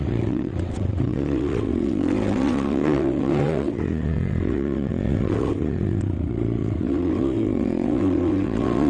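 Dirt bike engine pulling hard under load on a steep trail, its pitch rising and falling again and again as the throttle is opened and closed.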